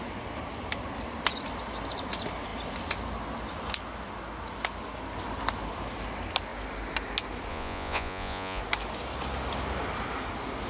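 Outdoor ambience of road traffic on a bridge: a steady low rumble, with scattered sharp clicks and a few faint chirps.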